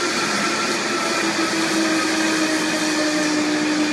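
Countertop blender running on a low speed while hot melted butter is poured in to emulsify egg yolks into hollandaise sauce. The steady motor whine sags slightly in pitch as it goes.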